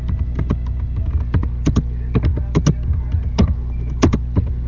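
Computer keyboard keys clicking in short, irregular runs as someone types, over a steady low electrical hum.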